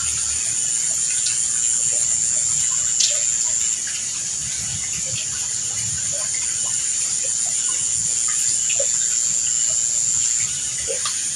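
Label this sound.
insects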